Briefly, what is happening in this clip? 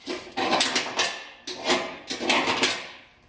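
Hand deburring tool scraping the cut edges of freshly cut holes in a steel fender, to take the burrs off the sheet metal.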